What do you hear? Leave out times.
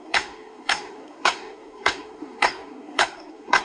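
Hand hammer striking hot steel flat bar on a small steel anvil block set in a tree stump.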